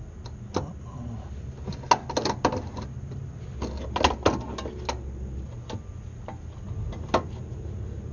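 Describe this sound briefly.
Irregular metallic clicks and clinks, some in quick little clusters, as a car starter motor is handled and worked into position, with a steady low hum underneath.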